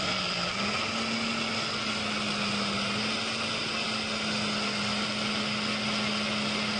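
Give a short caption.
Countertop jug blender switched on and running at full speed, pureeing chopped carrot, mango and ginger with water. It starts abruptly.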